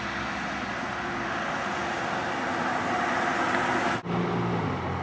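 Ford Probe GT exhaust as the car approaches, a steady engine and road sound slowly growing louder. About four seconds in it briefly cuts out, then a steady engine note follows.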